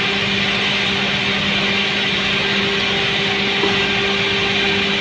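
Steady drone of running plant machinery with a constant low hum. A tool knocks lightly on metal about three and a half seconds in and again more sharply near the end.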